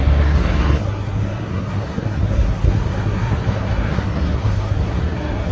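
Steady outdoor street rumble, vehicle-like, with a heavier deep rumble that drops away about half a second in and a lighter, even noise after it.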